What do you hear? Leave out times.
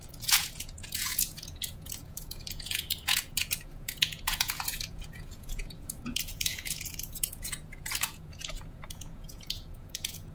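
Foil wrappers of Panini Optic basketball card packs being torn open and handled: irregular crinkling and ripping, in quick bursts throughout.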